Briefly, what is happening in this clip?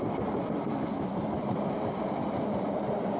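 Container freight train's wagons rolling past close by, a steady rumble of wheels on rail with clusters of clacking as wheelsets cross rail joints.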